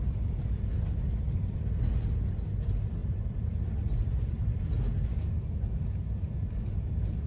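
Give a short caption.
Tour bus driving along, heard from inside the cabin: a steady low rumble of engine and road noise.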